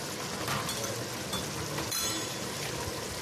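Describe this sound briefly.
Thick mash dal (urad lentils) simmering in an open aluminium pressure cooker over a gas flame, bubbling steadily, with a few sharp pops as bubbles burst.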